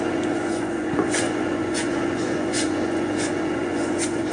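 Hand and spoon mixing dry flour and sugar in a steel bowl: faint, brief, irregular scratchy rustles over a steady low hum.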